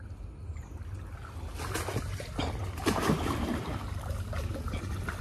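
Water splashing and trickling in small irregular splashes, rising from a faint quiet start about one and a half seconds in.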